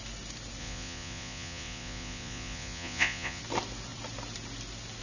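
Onions and shredded chicken frying in a pan: a low, steady sizzle, with a few light taps about two and a half to three and a half seconds in and again near the end.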